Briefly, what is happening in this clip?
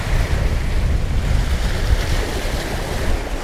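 Surf washing and breaking against the jetty rocks in strong wind, with wind buffeting the microphone as a steady low rumble.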